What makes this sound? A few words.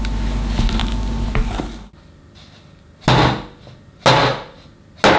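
cake pan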